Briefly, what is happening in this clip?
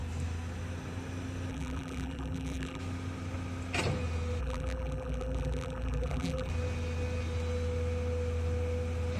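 Komatsu hydraulic crawler excavator working: its diesel engine running with a steady low drone and a steady higher whine from the hydraulics as the arm and bucket dig.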